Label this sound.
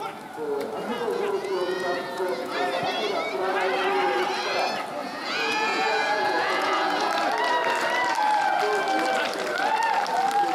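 shouting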